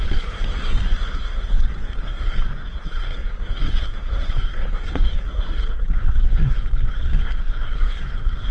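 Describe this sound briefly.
Wind buffeting the microphone while someone wades through shallow sea water.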